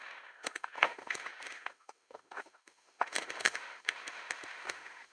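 A bicycle ridden along a road, heard from a camera mounted on the bike: irregular clicks and rattles over a steady hiss of tyre and riding noise, easing off for about a second shortly before the middle.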